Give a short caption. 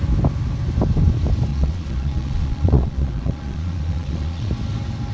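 Freight cars of a manifest train rolling past: a steady low rumble of steel wheels on rail, broken by a few sharp clunks.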